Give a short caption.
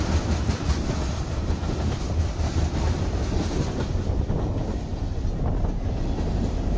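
Mixed freight train cars rolling past a few metres away: a steady, loud rumble with the wheels clacking over the rail joints.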